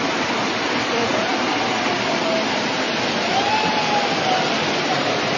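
Small waterfall cascading over rock ledges into a shallow pool: a steady rush of falling water.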